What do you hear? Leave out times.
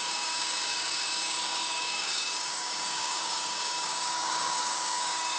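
A Black & Decker SW105 Stowaway 1000 travel hairdryer running steadily: a constant rush of blown air with a steady high whine from its fan motor over it.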